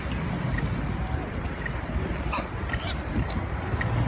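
A herd of wild boar crossing a street, with one brief, sharp, high call from the animals about two and a half seconds in, over a steady low rumble.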